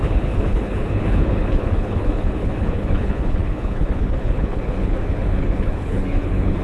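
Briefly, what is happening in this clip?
Wind rushing and buffeting over a camera on a moving motorcycle at road speed, with the bike's engine droning steadily underneath and a thin high whine that wavers slightly in pitch.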